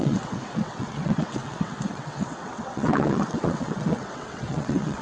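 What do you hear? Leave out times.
Gusty wind buffeting the microphone, a rough rumble with no clear tone that comes and goes in gusts.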